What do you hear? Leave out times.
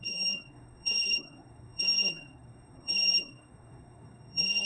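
TickTime cube timer giving six short beeps of the same pitch as its volume is stepped up with the plus button, each of the first few louder than the last, levelling off at its loudest setting.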